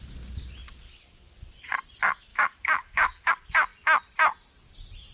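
Wild turkey calling: a run of about nine short, sharp calls, evenly spaced about three a second, starting about two seconds in.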